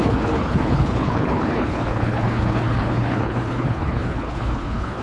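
Wind rumbling on the microphone, with a low steady motor hum underneath that shifts lower about one and a half seconds in and fades about three and a half seconds in.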